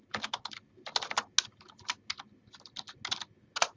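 Computer keyboard typing: a quick, uneven run of keystroke clicks in short bursts as a short phrase is typed.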